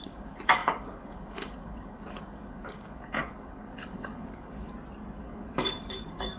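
A cat biting and chewing a lettuce leaf: a few short, crisp crunches at uneven intervals, the loudest within the first second.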